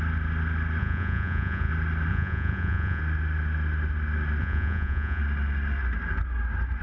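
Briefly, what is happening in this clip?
Triumph Tiger Explorer 1200's three-cylinder engine running steadily at cruising speed, with wind and road noise.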